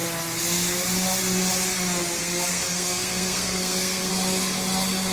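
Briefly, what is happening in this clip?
Makita random orbital sander running steadily on a hardwood tabletop: a constant motor hum with a sanding hiss, its pitch wavering slightly.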